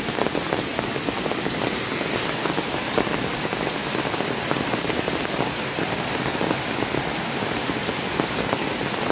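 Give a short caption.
Heavy rain falling steadily on leaves and wet ground: a dense, even hiss full of tiny drop ticks.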